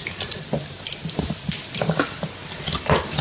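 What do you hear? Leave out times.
A Shiba Inu chewing a bully stick.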